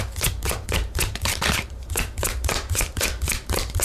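A deck of tarot cards being shuffled by hand, the cards slapping together in a steady run of quick clicks, about four or five a second.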